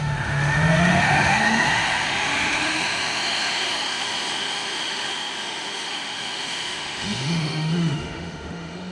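The McMurtry Spéirling's electric downforce fans spool up, a whine that climbs steadily in pitch over several seconds and then holds loud. Near the end a petrol engine, the LaFerrari's V12, revs up and down briefly as the cars launch.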